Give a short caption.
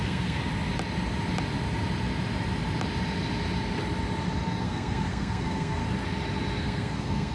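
Airliner cabin noise on the approach to landing: a steady deep rumble of the jet engines and rushing air, heard from inside the cabin, with a thin whine that slowly drops in pitch.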